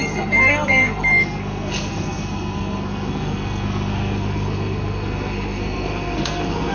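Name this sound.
ramp beeper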